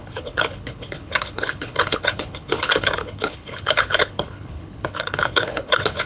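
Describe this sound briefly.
A spoon stirring sugar water in a plastic cup, making faint, irregular clicks and scrapes against the cup's sides in clusters with short pauses.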